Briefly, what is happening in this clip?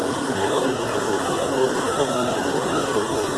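Farm tractor engine running steadily under way, heard from inside the cab, with a constant even drone and no change in speed.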